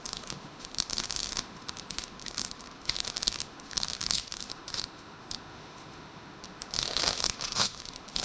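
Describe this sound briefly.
Foil trading-card booster pack wrapper crinkling and tearing as it is handled and opened.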